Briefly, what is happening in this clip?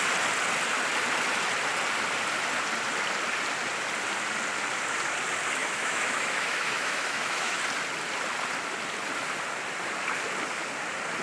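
Shallow rocky stream rushing and splashing over boulders in a steady rush of water that gradually grows a little quieter.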